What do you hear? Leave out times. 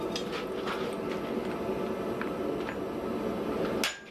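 Hand hammer blows on hot wrought iron at the anvil, each with a short metallic ring.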